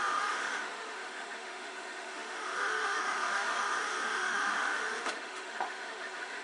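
Wood lathe running while a small detail gouge takes light cuts on a small turned finial. A little over four and a half seconds in come a couple of sharp clicks as the tool catches: the cutting edge dropped below centre and the work climbed up and off the jam chuck. Right at the end the lathe's hum starts to fall in pitch as it winds down.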